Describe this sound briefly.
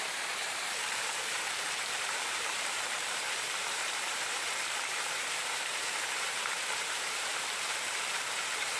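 Heavy rain falling steadily on trees and ground: a dense, even hiss of drops that stays at one level throughout.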